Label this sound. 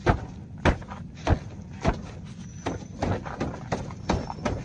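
raindrops on tent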